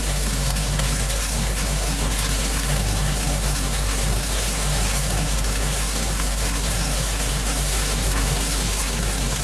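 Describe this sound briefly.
Steady electrical mains hum with a constant hiss: a buzz of many evenly spaced tones that does not change.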